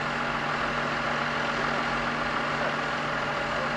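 Mobile crane's engine running steadily at idle while it holds a boat hull on its hook.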